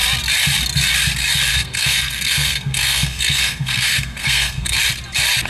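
Rattles carried or worn by parade dancers, shaken in a loud, even rhythm of about two bursts a second.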